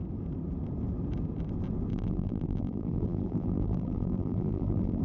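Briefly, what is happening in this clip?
Airliner cabin during the takeoff roll: jet engines at takeoff power and runway rumble, a dense steady low roar heard from inside the cabin.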